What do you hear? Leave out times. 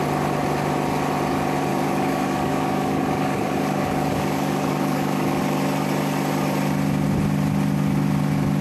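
Parasail boat's engine running steadily.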